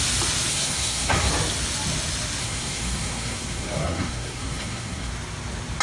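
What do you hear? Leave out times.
Boiled broth poured into a hot steel wok of sautéed meat.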